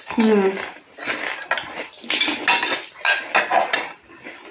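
A metal spoon clinking against steel bowls as pani puri shells are filled: several short, sharp clinks over a couple of seconds.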